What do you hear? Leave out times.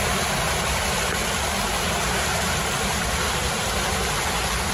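Tanque Verde Creek running high after rain, its water rushing steadily over and between rocks.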